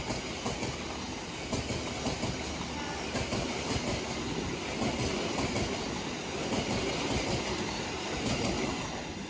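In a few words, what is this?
train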